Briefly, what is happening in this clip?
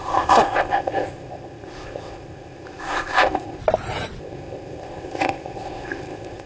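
Large kitchen knife cutting through yellow bell peppers on a wooden chopping board.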